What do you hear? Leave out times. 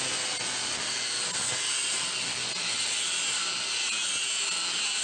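Angle grinder cutting a slot into a 1/2-inch steel threaded rod held in a vise, a steady motor whine that sags as the disc bites.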